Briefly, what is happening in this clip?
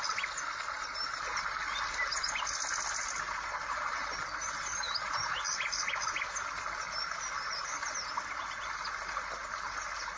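Birdsong laid over a steady background hiss.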